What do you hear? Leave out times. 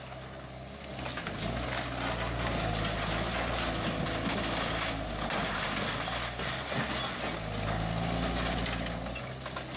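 Skid steer engine running and revving up and down under load, with wood crunching, cracking and splintering as the machine breaks up a house's framing.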